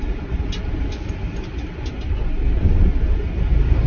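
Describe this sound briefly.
Low rumble of a car driving slowly along a narrow lane.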